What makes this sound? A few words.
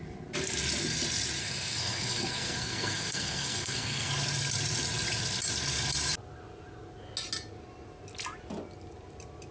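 water tap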